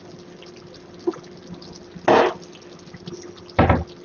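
Thick sloppy joe meat sauce simmering in a pot, with bubbles bursting in short wet plops: a faint one about a second in, a loud one about two seconds in and another about three and a half seconds in, over a faint steady hum.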